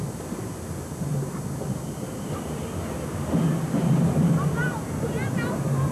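Low rumbling outdoor noise of wind on the microphone and street-crowd noise, louder from about halfway, with a voice briefly calling out near the end.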